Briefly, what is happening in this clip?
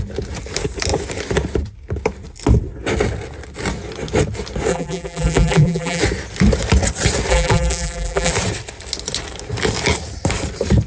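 A cardboard shipping box being opened by hand: packing tape torn, cardboard flaps and plastic wrapping crinkling and scraping, with irregular knocks from handling.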